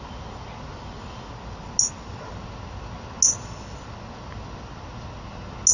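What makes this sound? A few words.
northern cardinal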